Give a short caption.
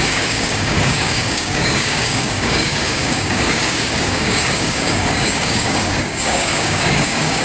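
Steady mechanical noise from a running wire mesh welding line in a factory hall, with no clear beat or single event standing out.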